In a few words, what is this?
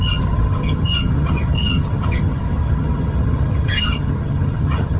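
truck engine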